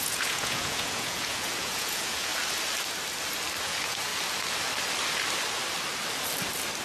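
Masses of Christmas Island red crabs scuttling over a rocky shore: a steady hiss of many small taps, with a few sharper clicks scattered through it.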